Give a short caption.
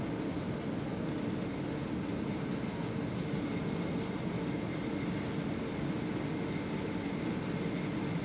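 Passenger train running at high speed, heard from the gap at the coupling between two vehicles: a steady, dense roar of wheels on rail.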